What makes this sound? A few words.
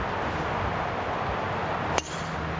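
golf club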